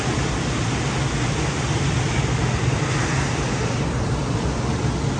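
Steady low hum over an even rushing background noise, with no distinct event standing out.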